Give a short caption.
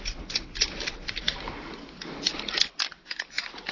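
Metal climbing hardware, carabiners and belay gear, clinking and clicking in irregular sharp clicks as rope and anchors are handled.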